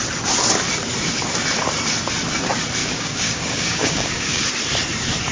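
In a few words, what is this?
outdoor ambience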